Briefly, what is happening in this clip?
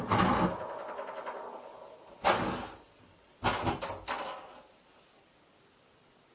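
A plastic bowl knocked around inside a plastic bathtub by a cat.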